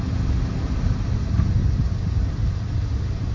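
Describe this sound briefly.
Steady low rumble with a light hiss around a parked car, with no distinct events.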